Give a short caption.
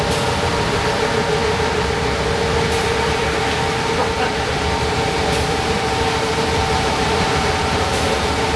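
A 1994 Nova Bus Classic's Detroit Diesel 6V92TA two-stroke V6 diesel and Allison VR731 transmission running steadily at highway cruise, heard from inside the bus, with a held whine over the drone and tyre hiss from the wet road.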